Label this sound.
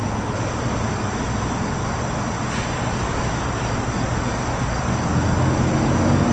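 insects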